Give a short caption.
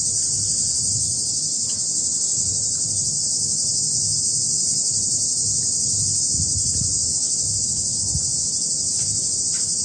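Steady high-pitched chorus of insects, crickets or cicadas, over the soft clicks and smacks of kittens eating from a bowl.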